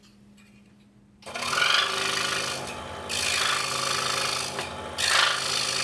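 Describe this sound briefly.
DeWalt scroll saw running, its blade cutting short relief cuts into a wooden puzzle.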